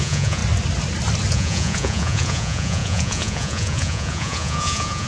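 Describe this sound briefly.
Outdoor ambience.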